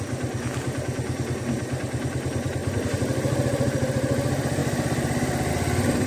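Vehicle engine idling steadily with a fast, even pulse.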